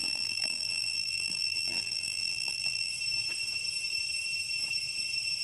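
Steady high-pitched drone of cicadas, several shrill tones held level without a break, with a few faint soft ticks over it.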